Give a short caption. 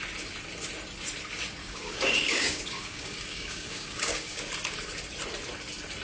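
Kitchen tap running into a sink during washing up, with occasional knocks and clatters of dishes and utensils.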